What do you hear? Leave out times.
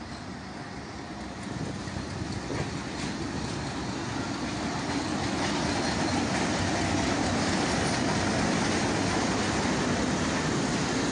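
Millat Express passenger train arriving: a continuous rumble with the clickety-clack of wheels over rail joints and some wheel squeal.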